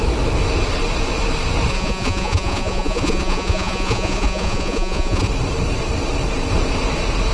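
Steady rushing noise of wind and road picked up by a camera on a moving bicycle, heaviest in the low range.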